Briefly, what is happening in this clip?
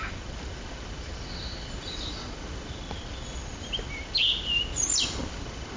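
Small birds chirping and singing now and then over a steady low background hum, with a few short knocks and rattles.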